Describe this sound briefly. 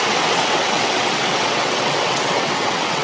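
Steady rushing outdoor background noise, even throughout, with no distinct events.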